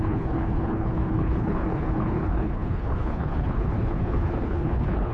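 Can-Am Ryker three-wheeled motorcycle on the move: steady engine and wind noise with a dense low rumble. A faint steady hum fades out about two and a half seconds in.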